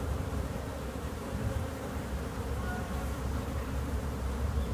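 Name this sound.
honeybees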